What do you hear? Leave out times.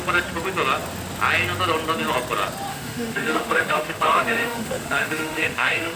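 Voices talking inside a bus, over the low, steady hum of the bus's engine as it moves slowly.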